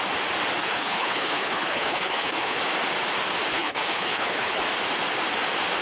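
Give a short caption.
Small waterfall pouring down a rock face onto the rocks below: a steady, even rush of falling water.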